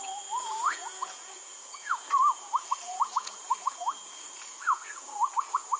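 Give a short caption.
Rainforest wildlife: a steady high-pitched insect buzz.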